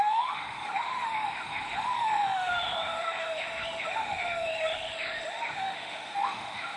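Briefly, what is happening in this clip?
Birds calling: repeated whistled notes that swoop up or down in pitch, over a dense chatter of rapid chirps and a steady high tone.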